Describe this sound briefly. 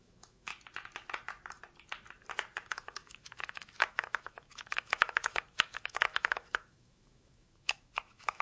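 Mechanical keyboard keys pressed in quick flurries close to the microphone.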